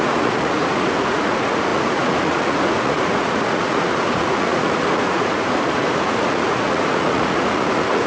In the river, Stream sound
Zoom H2n MS+XY